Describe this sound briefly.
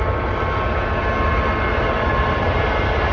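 Ludmilla-class diesel locomotive running as it hauls a freight train of open wagons.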